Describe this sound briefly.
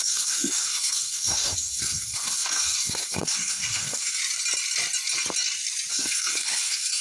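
Horse-drawn hay rake dragging its tines through dry cut hay: a dense crackling rustle with scattered sharp clicks, growing fainter as the rake moves away.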